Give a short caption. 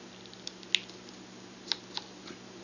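Small plastic clicks and rubbing from hands working the DJI Phantom 2 Vision's gimbal mounting plate and its rubber damper bushings.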